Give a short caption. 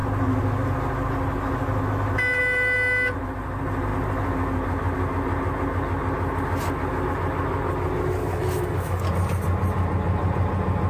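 Caterpillar 834B wheel dozer's diesel engine cold-starting.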